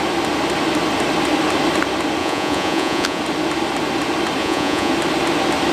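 5 kW Chinese diesel air parking heater running: a steady, loud whoosh of its blower and burner, with a strong low hum.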